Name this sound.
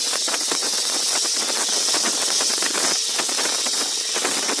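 orbital sander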